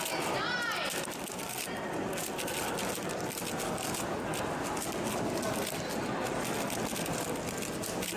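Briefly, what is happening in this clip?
Quick, irregular plastic clicking and clacking of an Angstrom MGC 4x4 speedcube being turned fast by hand during a timed solve, over the chatter of a large hall.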